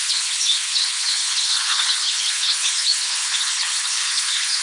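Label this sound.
birds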